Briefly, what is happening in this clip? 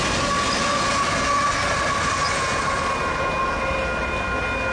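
Freight train of covered hopper cars rolling through a railroad crossing, wheels clacking over the rails, under the crossing's steady ringing bell.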